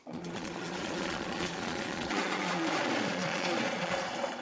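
A click of the switch, then a Vitamix Professional Series blender motor starting and running as it purées roasted red peppers and garlic into a sauce. It gets louder a little past halfway through.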